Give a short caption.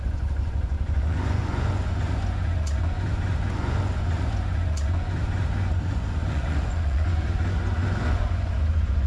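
ODES 650 Pathcross ATV engine running at low speed as the quad creeps along, a steady low rumble that swells briefly a couple of times.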